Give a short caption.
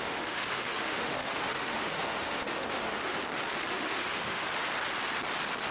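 A snowmobile running at speed along a snow trail, its engine noise merged with a steady, loud rush of wind buffeting the microphone.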